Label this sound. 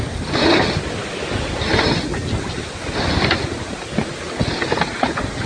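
sail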